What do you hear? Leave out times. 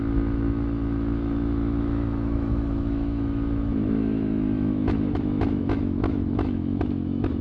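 Honda XRE 300's single-cylinder engine running under way, revving up and down with the throttle.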